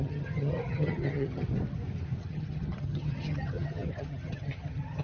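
Distant voices of several people talking and calling out across an open field, too far off for words, over a steady low rumble. One sharp knock comes just before the end.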